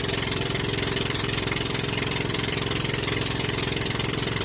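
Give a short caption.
Passenger boat's engine running steadily and loudly.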